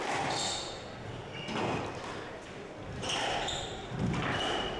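Squash ball being struck by rackets and rebounding off the court walls, about five sharp hits ringing in a large hall, with short squeaks from players' shoes on the wooden floor.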